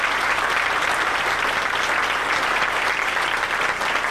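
Large indoor crowd applauding steadily, a dense patter of many hands clapping.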